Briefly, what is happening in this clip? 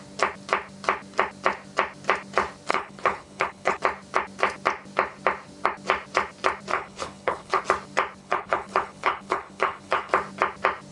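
Kitchen knife slicing green beans on a wooden cutting board.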